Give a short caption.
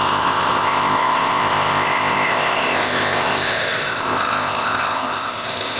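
Small boat's motor running steadily as the boat moves along the river.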